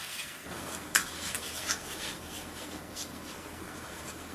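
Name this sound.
wooden drum frame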